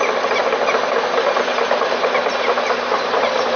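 Outdoor worksite ambience: a steady hiss with a low hum from distant machinery, and scattered faint bird chirps.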